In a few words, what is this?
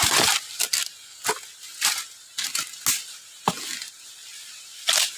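footsteps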